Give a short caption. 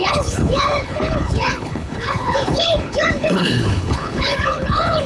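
Young children's high-pitched voices, talking and calling out almost without pause.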